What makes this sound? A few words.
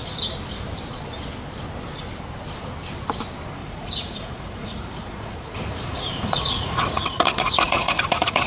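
oil filler cap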